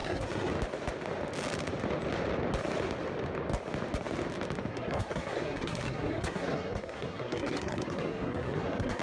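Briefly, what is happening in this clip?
Fireworks and firecrackers going off all over a city at once: a dense, unbroken barrage of bangs and crackling with no pause.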